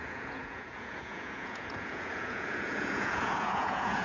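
A car passing close on the street, its tyre and road noise swelling to a peak near the end.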